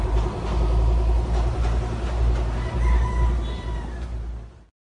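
Philippine National Railways train rumbling along the track, with a rooster crowing over it about two and a half seconds in. The sound cuts off suddenly about four and a half seconds in.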